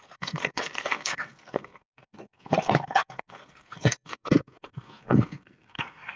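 Rustling of a rolled diamond-painting canvas and its white paper sheet being unrolled and handled, with several short sharp knocks as the canvas is moved about.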